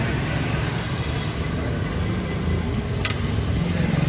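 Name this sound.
vehicle engine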